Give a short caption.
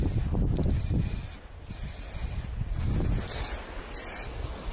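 Aerosol spray-paint can hissing in bursts: two long sprays.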